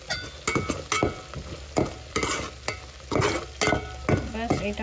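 A metal spatula stirring thick ground masala paste as it fries in a pot, with irregular scrapes and knocks against the pot starting just under a second in, over a light sizzle. The spices are being fried into the paste.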